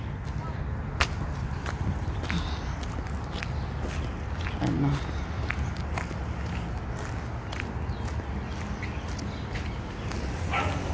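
Footsteps and scattered sharp clicks from walking with a handheld phone, over a low steady outdoor rumble. A short voice-like sound comes near the end.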